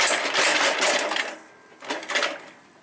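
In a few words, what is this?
metal frame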